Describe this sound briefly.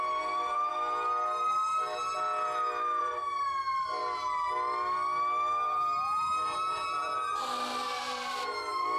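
Several fire engine sirens wailing at once and overlapping.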